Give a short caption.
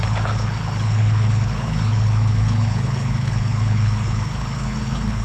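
A steady low hum that swells and fades, under a faint high, continuous insect chirring, with a few light clicks.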